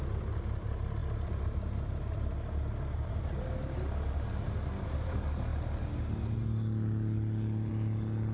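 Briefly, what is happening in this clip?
Scania pulling truck's diesel engine running hard and rough.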